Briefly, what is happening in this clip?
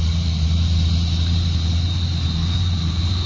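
Heavy diesel dump truck engines running as the trucks crawl past in slow traffic.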